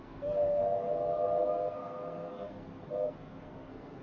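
Steam locomotive's chime whistle: one long blast of several notes, then a short blast near the end.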